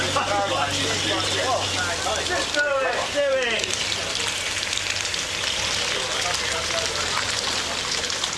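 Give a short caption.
Military vehicles driving slowly past on a muddy track.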